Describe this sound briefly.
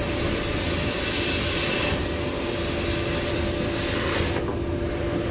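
Plasma cutter cutting through a quarter-inch-thick steel I-beam: a steady hiss of the arc and air jet over a constant hum with a few steady tones.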